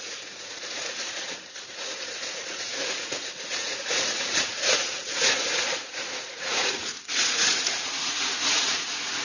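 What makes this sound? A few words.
plastic bag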